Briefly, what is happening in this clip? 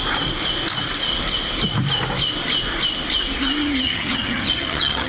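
Insects shrilling steadily at a high pitch.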